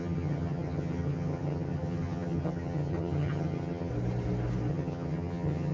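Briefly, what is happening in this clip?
Top-load agitator washing machine filling with water: the rush of incoming water over a steady hum from the machine.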